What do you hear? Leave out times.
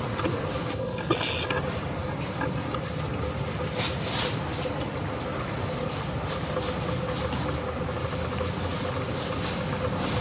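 Steady high-pitched insect drone, cricket-like, over an even background hiss.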